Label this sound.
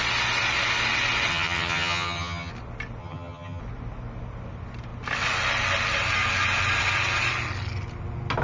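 electric ratchet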